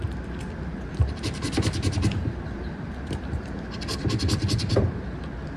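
A coin scratching the coating off a scratch-off lottery ticket on a table: two bursts of quick rasping strokes, about a second in and again about three and a half seconds in, as two squares are uncovered.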